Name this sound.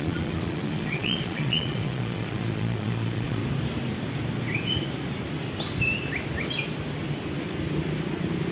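bird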